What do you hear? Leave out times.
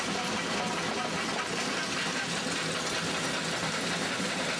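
Steam locomotive and train running on the rails with a steady rumble and clatter.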